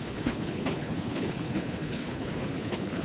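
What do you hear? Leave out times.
Empty CSX coal hopper cars rolling past at close range.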